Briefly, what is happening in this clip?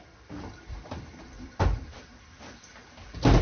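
A kitchen tap runs into the sink in two stretches, with dishes clattering and a few sharp knocks.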